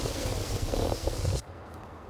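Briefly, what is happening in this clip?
Wind buffeting the camera microphone in loud, rumbling gusts, mixed with the crunch of footsteps in loose sand.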